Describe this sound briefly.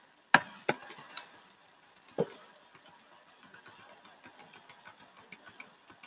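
Computer keyboard keys being tapped.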